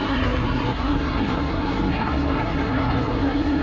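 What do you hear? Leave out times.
Yamaha SZ-16's single-cylinder engine running steadily at cruising speed while riding, with wind noise on the microphone.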